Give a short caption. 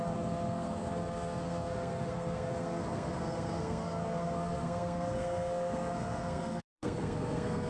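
On-board motorcycle engine running at a steady cruise under wind noise.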